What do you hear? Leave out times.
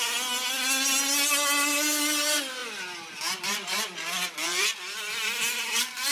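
The small two-stroke gas engine of a 1/5-scale RC short course truck, revving up and down as it races around a dirt track.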